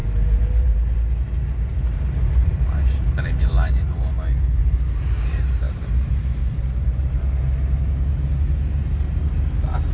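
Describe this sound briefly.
Car cabin drone while driving: a steady, loud low hum of engine and road noise.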